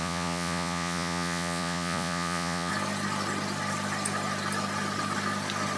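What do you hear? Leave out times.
Aquarium air pump running: a faint, steady hum with a light hiss of bubbling from the air line in the tank.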